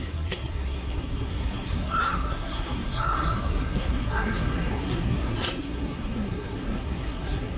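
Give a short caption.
Crow cawing.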